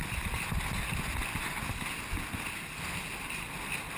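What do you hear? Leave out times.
Wind buffeting the GoPro's microphone over the rush and spray of water under a kiteboard planing across choppy water.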